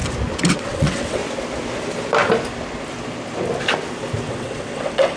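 Small steel gun parts clinking against a stainless steel pot as they are handled: about half a dozen short, sharp metallic knocks, the loudest a little over two seconds in and two more close together near the end.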